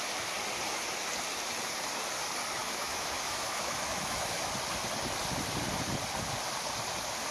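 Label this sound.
water cascade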